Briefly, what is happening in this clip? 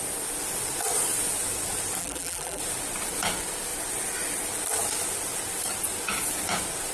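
Diced carrots being added to a metal cooking pot: about eight sharp clinks and knocks against the pot, irregularly spaced.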